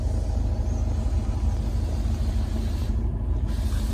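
Steady low rumble of a 2021 Jeep Wrangler idling, heard from inside the cabin.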